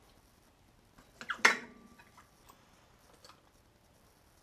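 Metal hand tools clinking against each other: a short clatter about one and a half seconds in, with a brief metallic ring, then a faint click a couple of seconds later.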